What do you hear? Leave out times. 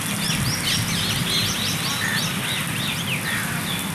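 Small birds chirping in rapid runs of short, high, downward-sweeping notes, with a steady low drone underneath.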